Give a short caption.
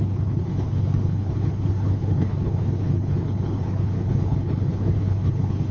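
MAN NG313 articulated bus idling at a standstill, its horizontal 12-litre MAN D2866 six-cylinder turbo diesel giving a steady deep drone.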